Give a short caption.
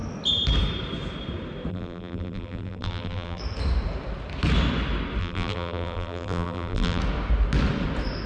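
Basketball game play in a sports hall: the ball thudding on the court and sneakers squeaking on the floor in short high squeals, with players calling out.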